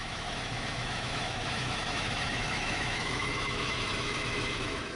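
Dodge Spirit's 2.5-litre four-cylinder engine running steadily, a little louder in the middle, then dying away at the very end as it is switched off.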